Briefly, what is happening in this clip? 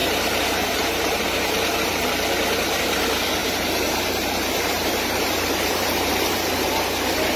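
Steady rushing of fast-flowing floodwater running through a residential street, with a constant low rumble underneath.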